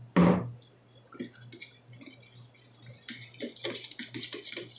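A mayonnaise jar set down on the countertop with a single thud about half a second in. From about three seconds in, a spoon stirring mayonnaise into salsa in a glass bowl, with quick light clicks and scrapes against the glass.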